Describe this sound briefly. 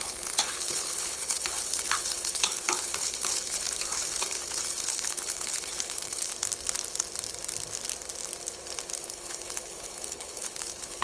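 Cut yard-long beans and garlic sizzling in hot oil in a nonstick frying pan, stirred with a plastic spatula that scrapes and clicks against the pan.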